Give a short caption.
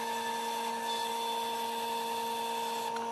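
Bandsaw running with a steady motor hum, its blade cutting through thick wooden blocks along curved table-leg profiles.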